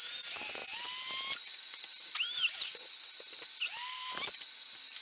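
Cordless drill boring into a wooden chair joint to drill out an old dowel hole: a long burst of about a second and a half, then two short ones, each starting with the motor's rising whine.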